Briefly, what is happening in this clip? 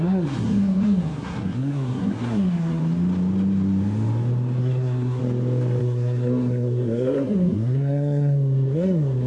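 Jet ski engine running, its pitch swooping up and down again and again, with steadier stretches between the swoops.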